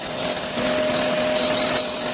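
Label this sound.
drill press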